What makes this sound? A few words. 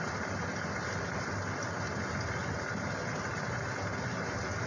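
aquarium equipment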